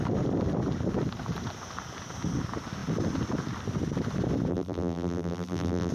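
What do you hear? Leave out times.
Wind buffeting the microphone.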